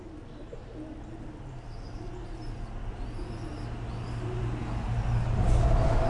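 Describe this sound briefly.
A vehicle crossing the bridge overhead.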